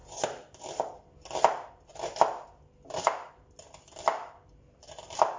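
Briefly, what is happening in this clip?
Kitchen knife slicing a red onion on a wooden cutting board.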